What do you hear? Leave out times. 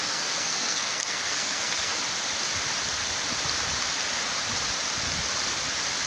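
Water overflowing a concrete dam spillway and pouring down its face: a steady, even rush of falling water.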